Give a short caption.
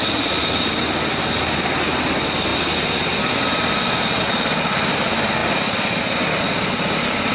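Sikorsky HH-60 Pave Hawk helicopters running on the ground with rotors turning: a loud, steady rush of rotor and twin turboshaft engine noise.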